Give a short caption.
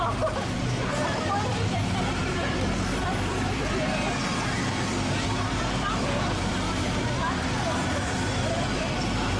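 Steady low mechanical hum of a Schwarzkopf Twister fairground ride spinning, under indistinct voices of the crowd and riders.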